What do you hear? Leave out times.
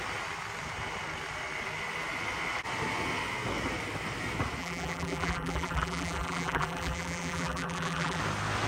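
Snowmobile engine running while under way, its note changing as the speed varies, over a steady rush of wind and track noise.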